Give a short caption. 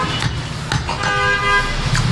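Heavy cleaver chopping goat meat on a wooden chopping block: several sharp knocks.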